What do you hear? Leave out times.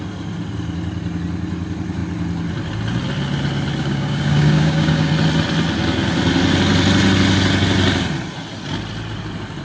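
Pickup truck engines running and revving, the pitch rising and falling.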